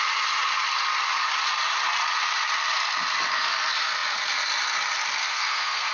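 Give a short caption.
Battery-operated toy motorcycle race track running.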